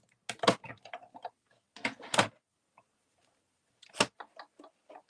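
Manual cut-and-emboss machine passing a stack of plastic cutting plates through its rollers: a few separate clunks and clatters as the plates come out the other side and are handled.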